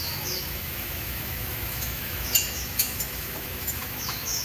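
Two sharp metallic clinks about half a second apart near the middle, from metal being touched while the underside of a car on a lift is checked. A steady low hum runs under them, with short high bird chirps at the start and near the end.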